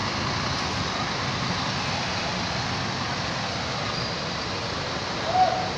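Tour coach diesel engines running as the buses manoeuvre, a steady noisy rumble. A brief shout rises above it about five and a half seconds in.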